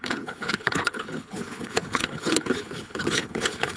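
Irregular rustling, scraping and small clicks of a USB cable being pushed through an opening in a car's plastic dashboard.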